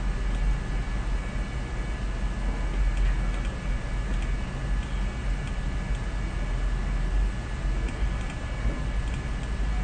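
Steady low electrical hum with a faint steady whine above it, a background of recording noise, broken by scattered soft computer mouse clicks.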